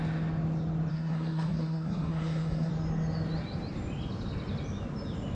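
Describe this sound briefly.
Wild birds chirping over a steady low hum.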